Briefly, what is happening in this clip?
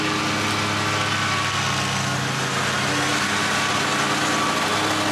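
A 60-inch zero-turn lawn mower's engine running steadily under way, its hum wavering slightly in pitch.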